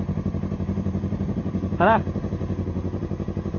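Yamaha YZF-R3's parallel-twin engine idling steadily at a standstill, an even low pulsing throb.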